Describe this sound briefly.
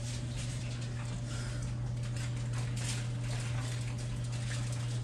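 A steady low hum, with light crinkling of aluminium foil and scraping as butter is scooped from a tub and spread on foil-wrapped fish fillets.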